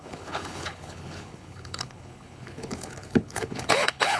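Cordless drill/driver driving a T25 screw down through the brushes into a plastic brush block on a harvester chain, its motor spinning up in several short trigger pulses near the end. Before that, a low steady hum with handling and rustling as the drill is brought to the screw.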